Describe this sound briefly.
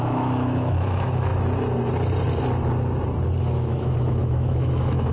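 Open-wheel modified race car's engine running hard on practice laps.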